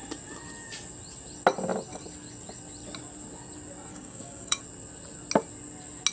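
A metal spoon clinking and knocking against a ceramic bowl and jar, a handful of sharp clinks, the first and loudest about one and a half seconds in with a short ring, as a dip is spooned out of a jar. Steady high insect buzzing, like crickets, underneath.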